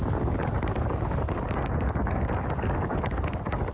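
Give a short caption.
Airbus A300-600ST Beluga's twin turbofan engines at takeoff thrust, a loud, steady jet rumble as the aircraft rolls, lifts off and climbs away, with wind buffeting the microphone.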